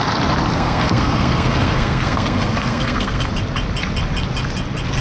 Soundscapes > Urban
car sound 1
Car with studded tires recorded on phone
Cars, Passing, tires, Stutted